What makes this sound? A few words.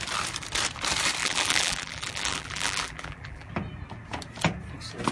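plastic bag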